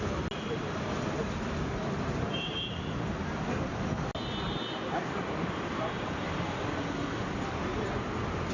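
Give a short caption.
Street traffic noise with voices in the background and brief high beeps, like horn toots, now and then.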